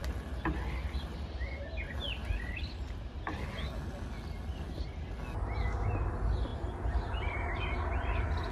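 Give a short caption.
Small birds chirping and calling on and off, over a low steady rumble.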